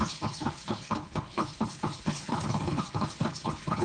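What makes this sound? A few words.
drum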